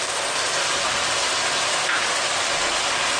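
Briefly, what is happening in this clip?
Tomato, ginger, garlic and green chilli paste sizzling steadily in hot oil with fried onions in a steel kadai.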